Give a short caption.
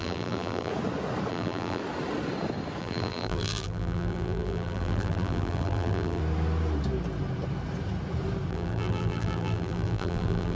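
Mercedes-Benz W123 200D four-cylinder diesel engine pulling as the car drives, heard from inside the cabin.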